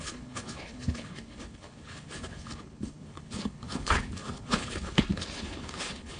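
Cardboard box and foam packing being handled: rubbing and scraping with scattered knocks, the knocks coming more often from about three and a half seconds in.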